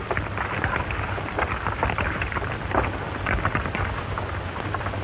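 Irregular crackling and rustling of a group's feet through dry leaves and brush, over the steady low hum of a 1930s optical film soundtrack.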